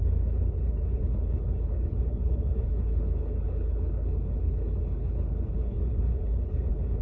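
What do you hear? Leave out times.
Holden Barina XC / Opel Corsa C 1.4 L Z14XE four-cylinder petrol engine idling warm in Park at about 800 rpm, heard from inside the cabin as a steady low rumble. The owner questions whether this is a rough idle.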